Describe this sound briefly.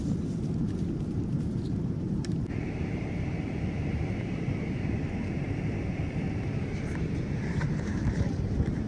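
Steady, loud, low rumble of a moving vehicle.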